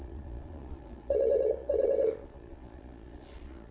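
Fanvil X7C IP desk phone ringing with an incoming call: two short trilling two-tone rings, each about half a second long with a brief gap between, about one and a half seconds in.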